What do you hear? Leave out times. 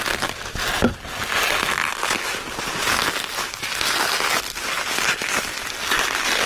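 Plastic packaging and bubble wrap crinkling and rustling as it is handled and pulled apart while a box is unpacked, with many sharp crackles and a few short pauses.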